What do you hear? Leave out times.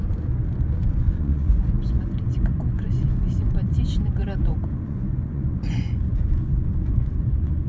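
Steady low rumble of a car's engine and tyres on the road, heard from inside the moving car.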